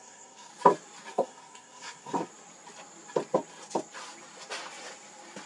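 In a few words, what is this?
wooden logs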